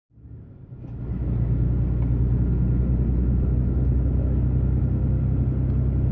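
Steady low engine drone and road rumble inside a moving bus's cabin. It swells up over the first second, then holds even, with a few faint rattling ticks.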